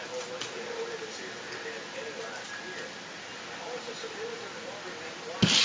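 Low room murmur with a faint voice in the background, then a short sharp tap near the end as the card in its plastic holder is picked up off the table.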